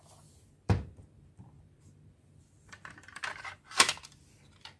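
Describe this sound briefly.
Hard plastic toy parts being handled and fitted together: the DX Zero-Two Driver Unit clicking and knocking against the Zero-One Driver buckle, with several sharp snaps spread out and stretches of scraping and rubbing in between.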